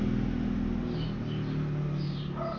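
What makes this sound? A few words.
motor hum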